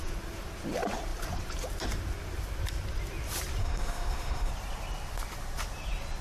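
Fishing rod and reel being handled: a handful of short clicks and taps over a steady low rumble.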